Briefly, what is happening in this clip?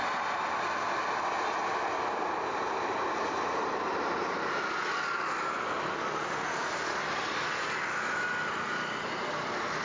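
Emirates Boeing 777-300ER's GE90 jet engines, a steady loud roar as the airliner passes low on final approach, touches down and rolls out along the runway.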